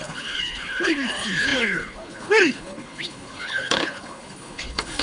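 Several short shouted calls from people's voices, each rising and falling in pitch, with a single sharp knock about three and a half seconds in.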